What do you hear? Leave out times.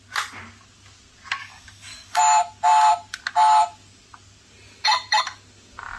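Scattered clicks and taps from a 1:32 diecast metal Ford F-150 Raptor toy truck being handled, as its parts and sprung wheels are worked by hand.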